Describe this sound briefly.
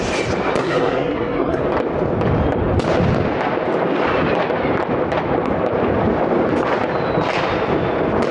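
Citywide New Year's Eve fireworks: an unbroken crackle and banging of many firecrackers and rockets, most of them far off and blending into one dense din. Short rocket whistles rise out of it now and then.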